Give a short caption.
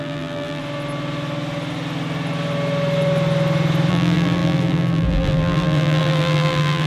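Bradley-based tracked armored vehicle driving by, its engine running with a whining tone and its tracks rolling.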